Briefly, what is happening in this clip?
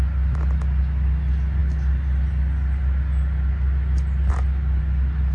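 A steady, loud low drone that holds unchanged throughout, with a few faint ticks and a brief thin tone above it.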